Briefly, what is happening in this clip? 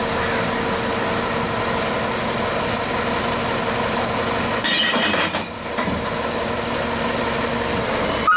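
The diesel engine of a Peterbilt 320 recycling truck runs raised to drive the Labrie automated side-loader arm's hydraulics. A steady whine comes and goes as the arm lifts and tips carts.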